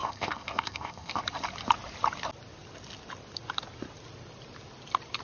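Bernedoodle puppy lapping water from a collapsible travel bowl: a quick run of wet laps, about three a second, that stops about two and a half seconds in, followed by a few faint scattered clicks.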